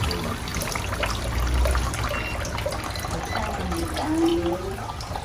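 Small decorative fountain steadily trickling, its water pouring from a pump-shaped spout into a glazed ceramic jar.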